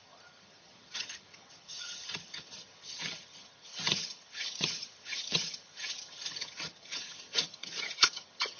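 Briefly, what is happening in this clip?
Hands squeezing and kneading slime, making irregular sticky crackles and clicks.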